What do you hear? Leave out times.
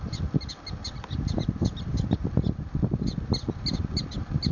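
Wind buffeting the microphone in uneven gusts.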